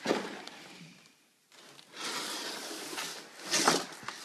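Cardboard box and packaging being handled as a snowboard is unboxed: scraping and rubbing, with a sharp knock about four seconds in.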